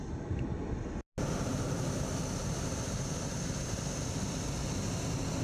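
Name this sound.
balloon burner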